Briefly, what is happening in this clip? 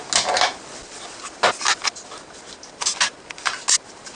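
Irregular plastic clicks and clacks of a handheld two-way radio being handled as its battery pack is fitted and its rubber antenna screwed on.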